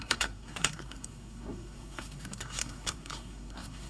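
Light plastic clicks and taps from handling and fitting the parts of an IBM ThinkPad 600X laptop: a quick cluster of clicks in the first second, then scattered softer ones.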